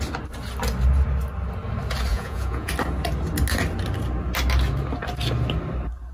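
Plastic ketchup sachet crinkling as it is handled and torn open: a run of irregular sharp crackles and clicks, loudest about three to four seconds in.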